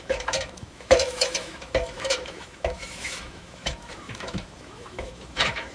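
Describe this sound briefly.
Aluminum ladder knocking and clanking under someone's feet and hands as he climbs it.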